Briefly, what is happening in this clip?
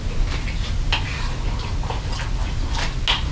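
A utensil stirring flour and water in a bowl, making irregular light clicks and taps against the bowl.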